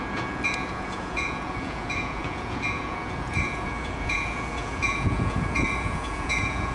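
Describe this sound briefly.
Double-stack container train passing close by, its wheels clattering and rumbling over the rails.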